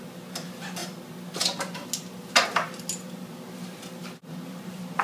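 Clinks and clanks of a steel wrench and bench vise against an iron railing bar clamped in the vise, several sharp metallic knocks scattered over a few seconds, the loudest about two and a half seconds in, over a steady low hum.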